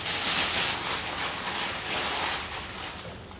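A thin plastic carrier bag crinkling and rustling as it is pulled down over the head and gathered at the back, dying away near the end.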